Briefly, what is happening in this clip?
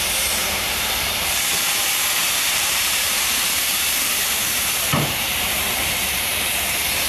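Steady loud hiss of steam from a Stanier Class 8F steam locomotive.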